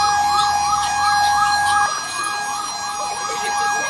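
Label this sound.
siren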